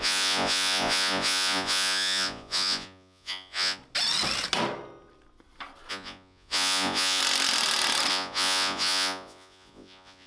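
Cordless impact wrench with a socket loosening a go-kart's rear shock-absorber bolts, hammering in several runs: a long one at the start, two short bursts, a pause, then another long run ending shortly before the end.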